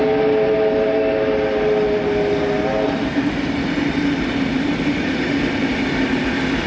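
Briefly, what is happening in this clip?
Passenger carriages of a steam-hauled train rolling past on street-running track, the wheels giving a steady rumble.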